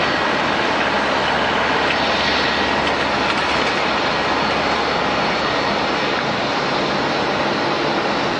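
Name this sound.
jet engine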